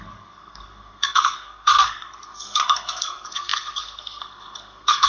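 Computer keyboard typing in a few short bursts of keystrokes with pauses between them, the quickest run coming near the end.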